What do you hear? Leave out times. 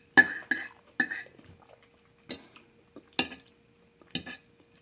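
Close-up chewing of fried chicken.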